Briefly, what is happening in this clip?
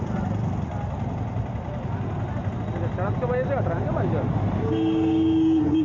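JCB backhoe loader's diesel engine running amid crowd chatter.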